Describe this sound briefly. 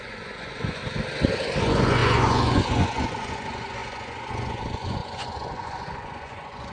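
A motor vehicle passes close by.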